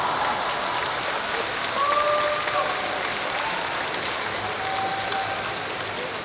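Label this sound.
audience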